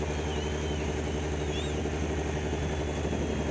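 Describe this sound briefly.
Moto2 race bike's Triumph 765 three-cylinder engine idling steadily.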